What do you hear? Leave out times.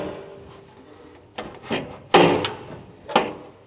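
Sheet-metal front-end panels (frame rails and radiator support) knocking and clanking against the ute's body as they are pushed and weaved into place by hand. Several sharp knocks with brief ringing.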